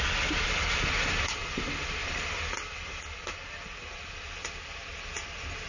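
Chopped sukuma wiki (collard greens) sizzling as they fry in a pot over a wood fire, fading after about a second and a half. Then sharp pops and snaps from the burning firewood, about six of them, spaced out irregularly.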